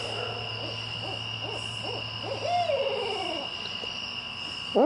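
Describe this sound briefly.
Hooting-stick owl call blown in four loud bursts. Each burst is a quick run of about half a dozen hoots that ends in a long, drawn-out falling hoo. Fainter falling owl hoots come in the gaps between the bursts.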